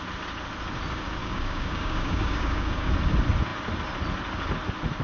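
Wind buffeting the microphone: an uneven low rumble that swells and drops in gusts, over a steady hiss.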